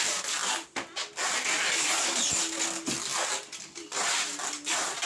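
Packing tape being pulled off its roll in long, loud, scratchy pulls, several in a row with short breaks between, sealing styrofoam shipping boxes.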